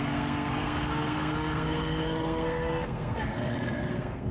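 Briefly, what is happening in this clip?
Car engines accelerating hard at motorway speed, heard from inside a car cabin over loud rushing wind. There are three short horn toots.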